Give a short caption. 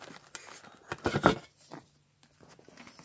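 Handling noise from a handbag and its plastic and paper wrapping being moved about: rustling and crinkling in several bursts.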